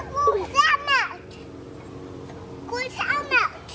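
A toddler's high-pitched wordless vocalizing, its pitch sliding up and down: one spell at the start and another about three seconds in.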